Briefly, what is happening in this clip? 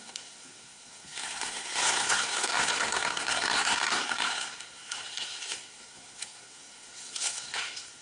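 Masking tape being peeled off the edges of a painted canvas: three long stretches of rough tearing and crackling, with scattered short ticks and crinkles between them.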